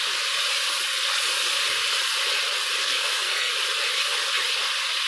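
Onion-tomato masala frying in hot oil in a karahi, a steady sizzle, while it is stirred with a wooden spoon during the bhuna stage.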